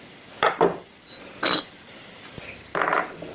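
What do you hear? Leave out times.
A series of sharp metallic clinks and knocks as a Briggs & Stratton Intek engine's cylinder head and hand tools are handled and set down.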